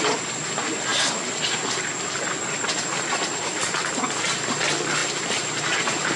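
Outdoor ambience dominated by a steady, high-pitched insect drone, with scattered short clicks and ticks throughout.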